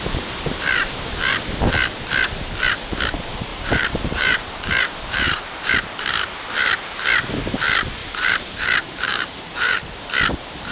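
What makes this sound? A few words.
raven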